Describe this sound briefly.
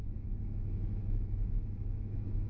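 Low, steady road and engine rumble of a car being driven, heard from inside the cabin.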